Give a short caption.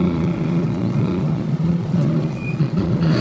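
Egg-coated bread frying in oil in a nonstick pan, sizzling, while a metal fork scrapes and taps against the pan as the slice is pressed and turned. A steady low hum runs underneath.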